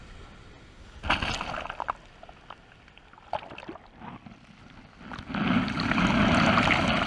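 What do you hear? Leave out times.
Shallow surf washing over a camera sitting in the water's edge: four surges of sloshing, gurgling water as waves cover the microphone.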